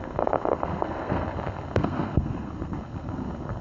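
Aerial fireworks bursting: a quick run of crackles about half a second in, then a sharp bang near two seconds and a smaller one just after.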